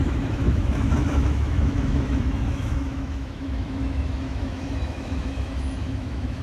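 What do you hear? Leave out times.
Train rolling past, its railcars' wheels rumbling and clattering over the track under a steady low hum.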